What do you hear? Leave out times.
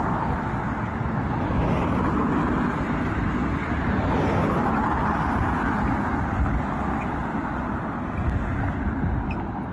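Cars passing close by on the road, one after another, each a rising and falling rush of tyre and engine noise.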